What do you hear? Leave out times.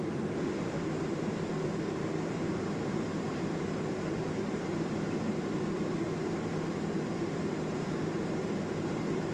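Steady cabin drone of a Cessna P210 Centurion in flight: its turbocharged six-cylinder engine and propeller running at a constant setting, with airflow noise. An even, low hum with no change in pitch or level.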